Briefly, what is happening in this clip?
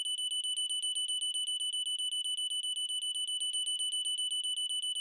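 Gentex 710CC photoelectric smoke detector's alarm sounding on test: a loud, high-pitched tone with a fast pulsing flutter.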